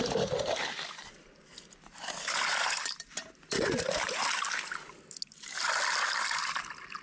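Water being scooped from a hole in lake ice with a small pot, twice: each dip gurgles and sloshes as the pot fills, followed by a second or so of water pouring into a larger pot.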